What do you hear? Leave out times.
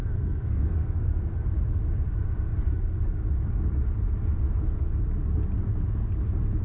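Car travelling along a highway: a steady low rumble of road and engine noise that holds even throughout.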